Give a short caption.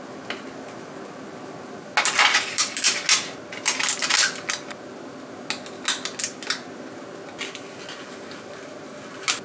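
Slim metal tongs clicking and tapping as food is picked up and set into a bent-wood bento box. The clicks come in several short clusters.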